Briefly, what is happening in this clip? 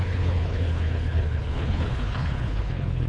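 Honda CB650R's inline-four engine running on its stock exhaust at low revs, with wind and tyre hiss on the wet road.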